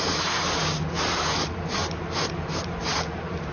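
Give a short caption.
Gravity-feed airbrush spraying.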